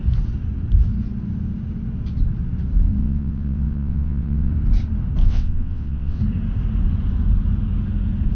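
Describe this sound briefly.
Cabin noise inside a GAZ A64R45 minibus under way: a steady low drone of its Evotech engine and the tyres on the road, with a few sharp clicks and rattles from the body.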